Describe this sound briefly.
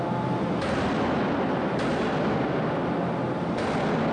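Hydraulic open-die forging hammer striking a red-hot forging on the anvil.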